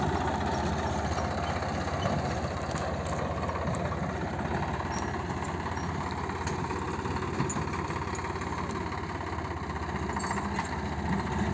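Swaraj 744 FE tractor's three-cylinder diesel engine running steadily under load as it pulls a seed drill through the field.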